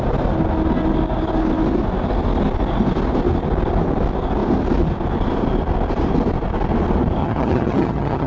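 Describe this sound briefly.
Passenger train running along the track, heard from an open coach window: a steady rumble and rush with wind buffeting the microphone, and occasional sharp clacks.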